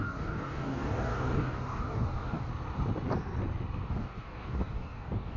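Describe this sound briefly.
Wind buffeting the microphone and road rumble while riding an electric scooter at speed, with frequent small knocks from bumps.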